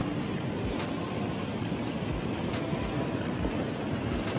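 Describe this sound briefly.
Steady rushing noise of a violent storm, with low thuds that fit wind gusts buffeting the microphone.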